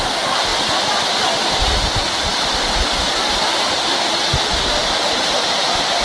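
Waterfall pouring down a rock face: steady rushing water, with a few brief low thumps about two and four and a half seconds in.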